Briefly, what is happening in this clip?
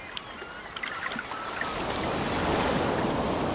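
Sea surf breaking and washing up a sandy beach.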